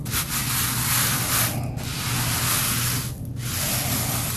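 Loose rhinestones scratching and rattling across a rhinestone template as a bristle rhinestone brush is swept over them in circles, in long sweeps with brief pauses between.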